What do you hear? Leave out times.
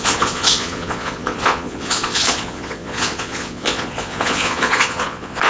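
Hands working a doll out of its thin plastic packaging insert and peeling tape: a run of irregular small clicks and crackles of plastic.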